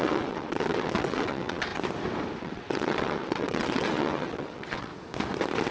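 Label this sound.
fireworks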